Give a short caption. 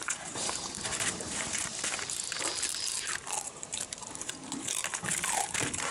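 A dog crunching and chewing fried chicken bones: a dense, irregular run of sharp, crisp cracks as the bones break between its teeth.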